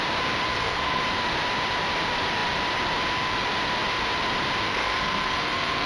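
Multiplex FunJet Ultra model jet in flight, recorded by its onboard camera: the pusher motor and propeller give a steady high whine with a fainter higher overtone, under a loud rush of wind noise on the camera's microphone.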